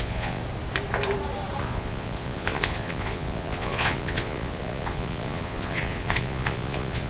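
Scattered light metallic clicks and taps as a timing chain tensioner and its bolts are handled and fitted onto a Ford 4.6 2V engine.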